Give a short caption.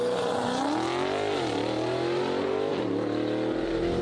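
Twin-turbo pushrod V8 of a C8 Corvette accelerating hard at full throttle, its pitch climbing and dropping sharply at each upshift.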